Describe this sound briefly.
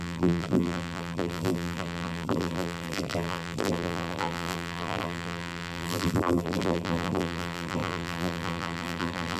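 Sheet-metal siding of a mobile home being cut with hand snips: irregular sharp snips and crunches, some in quick runs, over a steady low hum.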